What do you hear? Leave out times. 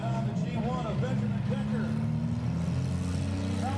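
Several demolition derby compact cars' engines revving hard and rising and falling in pitch as the cars ram each other, with a few sharp crunches of impacts. Voices shout over the engines throughout.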